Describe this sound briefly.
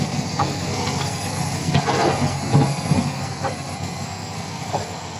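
Diesel engines of a Komatsu hydraulic excavator and a crawler bulldozer working, a steady engine drone with scattered clanks and knocks.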